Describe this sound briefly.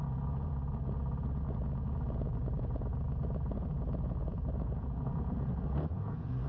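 Microlight trike's engine and pusher propeller running steadily at low revs.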